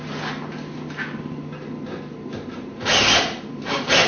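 Cordless screw gun driving a screw through a skylight shade's metal top bracket into the ceiling. It runs in several short trigger bursts, starting about two and a half seconds in.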